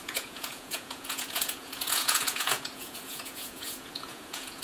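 Light crackling and clicking of a plastic sweet packet being handled and put down, busiest about one and a half to two seconds in.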